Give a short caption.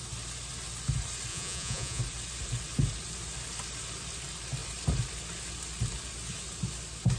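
Sliced mushrooms, onion and garlic sizzling in butter in a frying pan, stirred with a silicone spatula that knocks against the pan now and then.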